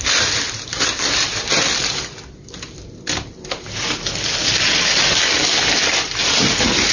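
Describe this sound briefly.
Footsteps crunching through dry leaves and debris.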